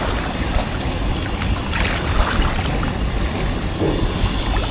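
Steady wind noise on the microphone, heaviest in the low end, over the wash of sea water.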